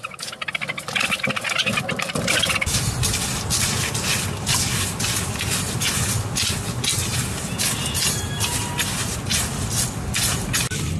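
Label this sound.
rake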